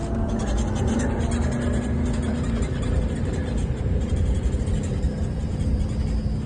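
Wind rumbling and scratching across the microphone, with a faint steady hum underneath.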